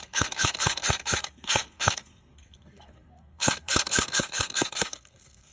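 Airsoft gun firing rapidly, about six or seven shots a second, in a burst of about two seconds, then after a short pause a second burst of about a second and a half.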